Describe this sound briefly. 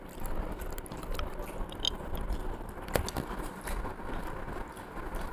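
Onions, green chillies and ground spices frying in hot oil in a kadai, sizzling and crackling while a spatula scrapes and stirs them against the pan.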